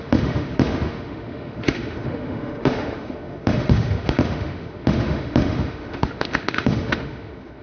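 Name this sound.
fireworks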